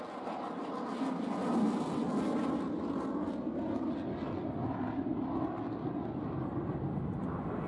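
Mitsubishi F-2 fighter's single F110 turbofan running in afterburner as the jet banks and climbs away: a loud, steady jet roar with a crackling edge, loudest about two seconds in.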